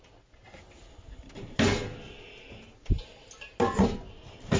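Hinged wooden galley worktop covers being handled in a small boat cabin: a loud, sharp knock about two seconds in, then a dull thump, then a quick double knock and one more knock near the end.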